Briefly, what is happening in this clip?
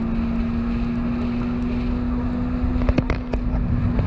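Supercar engine running at steady revs, heard from a camera mounted on the car's body, its note held and rising slightly as it drives on the circuit.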